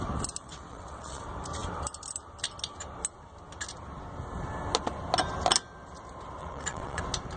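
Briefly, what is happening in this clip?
Metal hand tools, a ratchet and socket extension, clinking and clicking irregularly against each other and the engine parts, over a steady low rumble.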